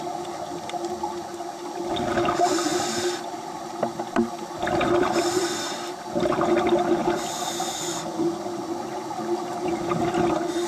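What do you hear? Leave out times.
Heard underwater: a scuba diver breathing through a regulator.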